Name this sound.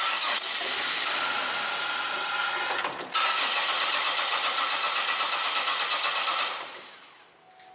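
car engine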